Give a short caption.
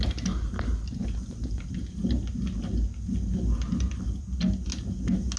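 Mini-lathe apron gearing with a 3D-printed reduction gear clicking and ticking irregularly as the carriage handwheel is cranked and the carriage travels along its rack, over a steady low rumble.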